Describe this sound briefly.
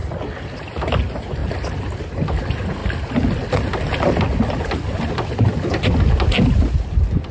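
Wind rumbling on the microphone, with scattered footsteps and knocks on a floating dock as a kayak is carried along it.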